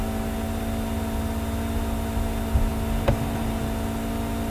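Steady low electrical hum with a single sharp click a little past three seconds in.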